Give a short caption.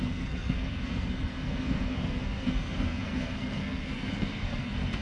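EN57 electric multiple unit running past on the track.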